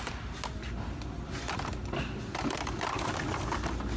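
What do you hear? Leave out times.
Cardboard-boxed die-cast toy cars being handled on metal store peg hooks.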